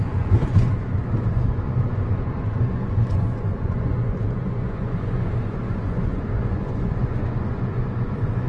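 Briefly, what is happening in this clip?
Steady low rumble of a car driving, heard from inside the cabin: engine and road noise, with a few short clicks and rattles.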